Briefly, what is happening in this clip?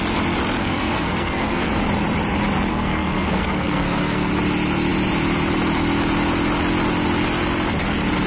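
Honda CB100 motorcycle engine running while riding.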